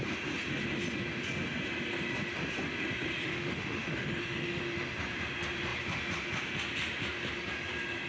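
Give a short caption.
Loaded coal cars of a CSX freight train rolling past close by: a steady rumble of steel wheels on the rails.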